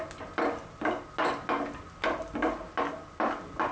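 Wooden spatula stirring cashews in ghee in a nonstick frying pan, knocking and scraping against the pan about two or three times a second, each stroke leaving a brief ring from the pan.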